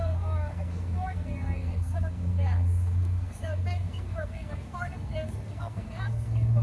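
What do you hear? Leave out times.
Indistinct speech of a person addressing a gathered group, over a steady low rumble.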